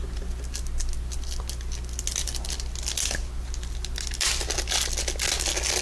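Clear plastic shrink-wrap being torn and crinkled off a deck of trading cards by hand, in scattered crackles with one sharp snap about four seconds in, then denser crinkling.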